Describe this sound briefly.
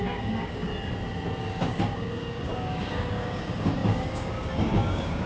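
JR Kyushu 815 series electric train running.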